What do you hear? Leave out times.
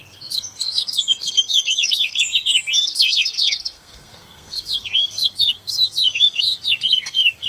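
Small songbirds chirping and trilling in fast, high runs of notes, coming in bursts with two short lulls.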